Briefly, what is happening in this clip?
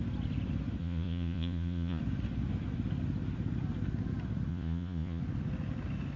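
Steady low outdoor rumble with scattered faint clicks.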